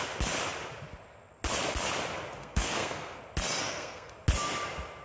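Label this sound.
pistol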